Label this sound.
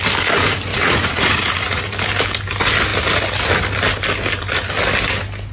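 plastic bag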